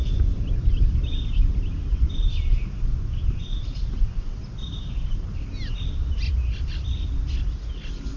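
Wild birds calling, short chirps repeated over and over with a few quick downward-sweeping notes, over a steady low rumble.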